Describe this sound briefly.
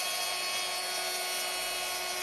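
A small motor-driven tool running steadily at one speed: an even whir with a fixed high whine that does not change.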